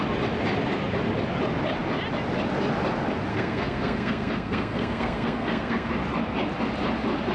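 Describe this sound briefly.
Steam-hauled passenger coaches rolling past with a steady clickety-clack of wheels over the rail joints, as the Castle-class 4-6-0 steam locomotive 7029 Clun Castle works the train away, exhausting steam.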